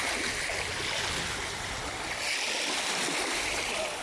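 Beach ambience: small sea waves lapping on a sandy shore, with wind. A louder rush of noise comes between about two and a half and three seconds in.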